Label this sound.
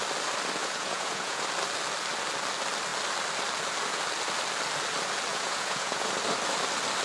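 rain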